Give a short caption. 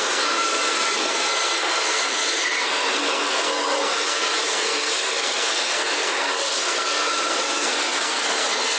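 Industrial sawmill band saw cutting lengthwise through a log, a steady, unbroken sawing noise from the blade in the wood.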